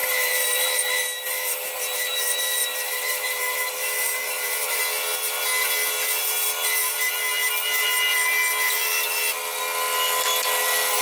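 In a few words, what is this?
bandsaw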